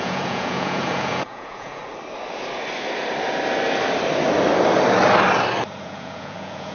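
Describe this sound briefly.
Mercedes-Benz GLS SUV driving on snow: engine running with tyre and snow noise that swells and fades as the vehicle passes, several times. The sound cuts abruptly between shots.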